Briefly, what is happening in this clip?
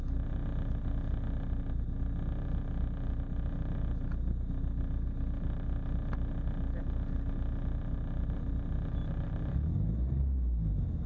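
Nissan Sunny GTi-R's turbocharged four-cylinder engine idling steadily, heard from inside the cabin.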